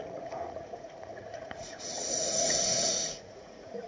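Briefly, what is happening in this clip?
Scuba diver breathing through a regulator underwater.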